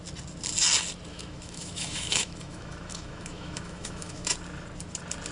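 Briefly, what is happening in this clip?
Dry papery skin of a yellow onion being peeled off by hand: irregular crackles and short tearing rustles.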